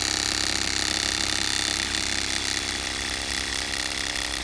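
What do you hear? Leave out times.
Homemade free-piston Stirling engine made from glass syringes, running: the power piston shuttles rapidly in its glass cylinder against a rubber-band spring, giving a fast, steady rhythm.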